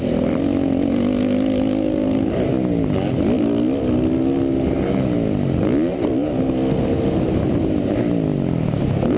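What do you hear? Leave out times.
Honda CRF450R's single-cylinder four-stroke engine revving hard, its pitch repeatedly rising and falling as the rider accelerates, shifts and rolls off the throttle, heard from on the bike.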